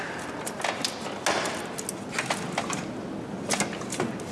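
Irregular plastic clicks and knocks as a car's coolant expansion tank is unclipped and lifted out of its mount, with the loudest knock about a second in.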